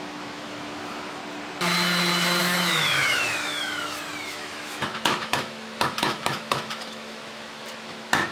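A steady hum. About one and a half seconds in, a power tool runs for about a second, then spins down with a falling whine. From about halfway, a hammer strikes the wooden trestle in quick runs of several blows a second.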